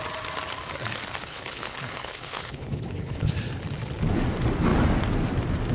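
Rain pattering, with many fine drop ticks, then a deep rumble that builds about three and a half seconds in and stays loud.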